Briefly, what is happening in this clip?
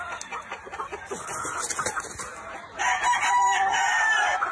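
Gamecock roosters crowing.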